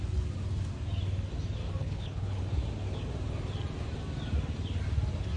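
Small birds chirping, short falling chirps repeating about twice a second, faint over a steady low rumble.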